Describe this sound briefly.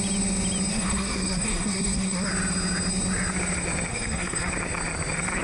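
TBS Discovery quadcopter's electric motors and propellers buzzing steadily in flight, heard up close from the camera mounted on the frame. The pitch dips a little now and then as the throttle changes, with rushing air noise that swells and fades.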